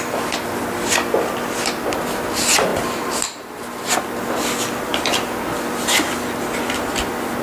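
Tarot cards being turned face up one by one on a cloth-covered table: a string of soft flicks and taps of card stock, the sharpest about three and a half seconds in, over a faint steady hum.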